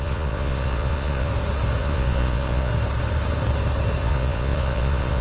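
Chinese diesel parking heater, with a small-engine catalytic converter fitted in its burn chamber, running steadily on diesel: a low burner rumble with a faint steady hum above it.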